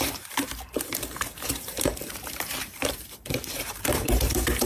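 Fluffy slime squeezed and stretched by hand, giving soft, scattered crackles and small pops, with a denser, louder run of crackles near the end.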